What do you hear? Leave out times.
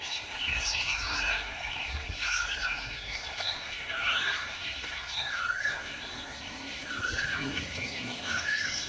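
Many small birds chirping and calling together.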